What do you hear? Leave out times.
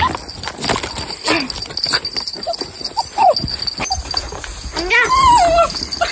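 Dogs yipping and growling as they play tug-of-war over a rope toy.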